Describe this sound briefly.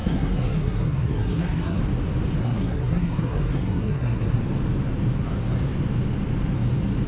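New York City subway train in motion: a steady, unbroken low rumble with no letup.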